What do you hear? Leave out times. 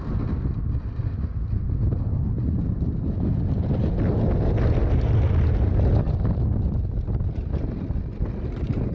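Wind noise and rolling rumble from a land yacht moving at speed: a steady low rumble with wind buffeting the microphone.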